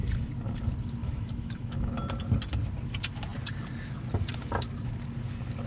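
A steady low engine hum with light, scattered clicks of chopsticks and bowls.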